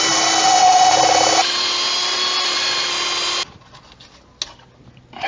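Cordless drill with a small bit drilling into the plastic body of a seized ABS wheel-speed sensor, a steady motor whine that gets louder for about a second and a half near the start and stops abruptly about three and a half seconds in. A single click and a short, fainter noise follow.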